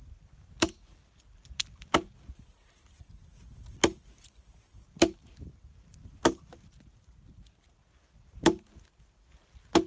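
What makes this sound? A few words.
axe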